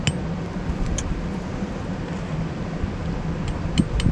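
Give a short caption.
A small hatchet tapping at the base of a wooden stake in stony ground.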